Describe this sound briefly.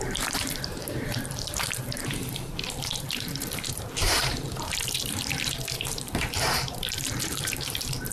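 Wet squelching and irregular drips as raw chicken fillets coated in an oily turmeric marinade are squeezed by hand, the marinade dripping back into a metal tray.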